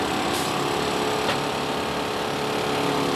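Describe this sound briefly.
Heavy Plasser & Theurer track maintenance machine working: a steady engine drone with occasional sharp knocks.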